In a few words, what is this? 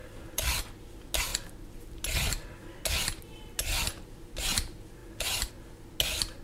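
vegetable peeler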